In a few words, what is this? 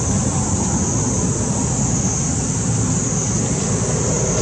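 vehicle engine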